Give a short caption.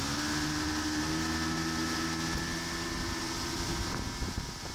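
Evinrude 115 hp outboard motor running steadily at about half throttle under way, with wind and water noise.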